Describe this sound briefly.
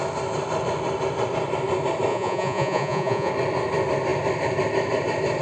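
Narrow-gauge steam locomotive working as it approaches with its train: a steady mechanical hum that grows gradually louder.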